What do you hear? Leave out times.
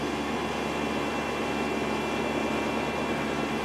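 Kubota B2601 compact tractor's three-cylinder diesel running steadily under load, driving a PTO stump grinder whose toothed wheel chews through a stump and soil.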